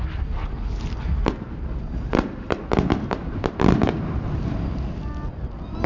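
Fireworks aerial shells bursting. There is a sharp bang about a second in, then a quick run of about ten cracks over the next two seconds, and a louder boom near the end.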